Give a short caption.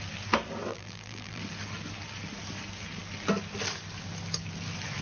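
Freshwater eel pieces sizzling in hot oil in a steel wok, a steady frying hiss.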